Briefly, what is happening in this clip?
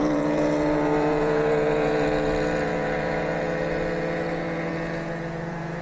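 Radio-control model airplane's motor buzzing steadily in flight.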